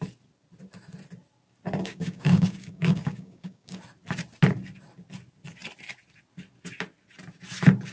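Irregular handling noise: scuffs, soft knocks and rubbing as hands flex an Adidas slide sandal and press along its stitched strap, with a few louder knocks, the loudest near the end.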